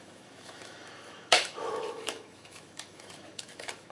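Uno playing cards being laid and slapped down onto a hardwood floor: one sharp slap about one and a half seconds in, then a few lighter card taps and slides.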